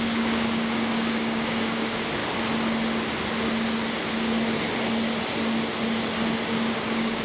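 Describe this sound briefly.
Yamaha R1 motorcycle's inline-four engine running at a steady highway cruise under a heavy rush of wind noise.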